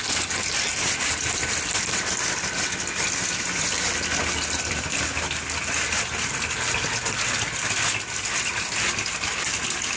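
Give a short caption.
Water trickling and splashing on a wet dog's coat and the concrete under it, a steady hiss with small drips and splashes.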